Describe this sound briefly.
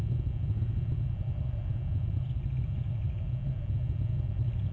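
Steady low rumble of wind buffeting an outdoor camera microphone.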